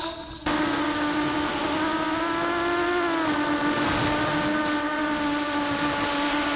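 Makerfire Falcon FPV300 racing quadcopter's brushless motors and propellers in fast forward flight, a steady high-pitched buzzing hum. The pitch rises slightly around three seconds in, then settles back.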